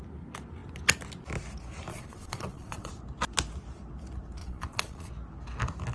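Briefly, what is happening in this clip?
Close-miked paper handling: photo prints and paper stickers laid onto a journal page and smoothed down with the fingertips.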